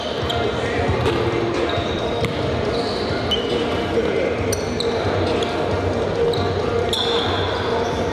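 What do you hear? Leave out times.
A basketball being dribbled on a hardwood gym floor, with repeated bounces echoing in a large hall, over continuous chatter from the people around the court.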